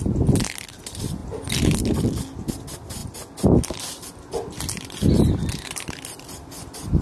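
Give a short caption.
Aerosol spray can of clear coat hissing in many short bursts in quick succession, with a few duller thumps among them.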